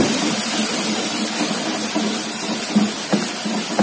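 Onion-tomato masala frying in oil in a metal kadhai, a steady sizzle, while a wooden spoon stirs it with a few soft scrapes.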